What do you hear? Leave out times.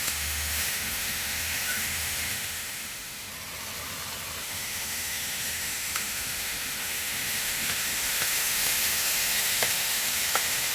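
Pork belly, kimchi and green onions sizzling and frying on a hot Arisu mini camping griddle over a portable gas burner. Metal tongs stir and scrape the food now and then.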